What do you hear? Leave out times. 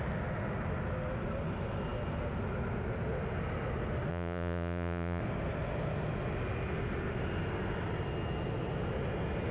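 F-35B jet running in short-takeoff/vertical-landing mode, its lift-fan door open, flying a slow low approach with gear down.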